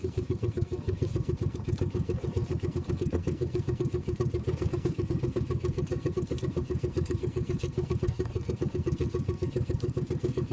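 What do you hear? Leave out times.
Small outrigger fishing boat's engine idling with a steady, fast putter.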